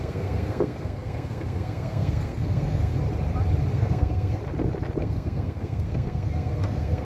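A boat's engine running with a steady low rumble, with wind on the microphone.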